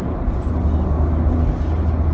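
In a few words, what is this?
bus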